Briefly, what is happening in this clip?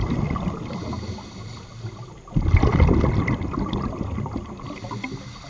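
Scuba regulator exhaust bubbles heard underwater.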